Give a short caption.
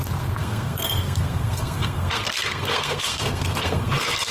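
Small metal laptop screws clicking and clinking as they are backed out of a motherboard with a Phillips screwdriver and set down.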